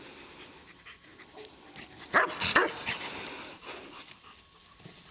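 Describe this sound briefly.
A dog barking in short bursts.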